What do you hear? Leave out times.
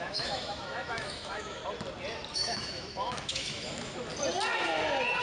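A basketball bouncing on a hardwood gym floor, under players' indistinct shouts and chatter in a large, echoing gym.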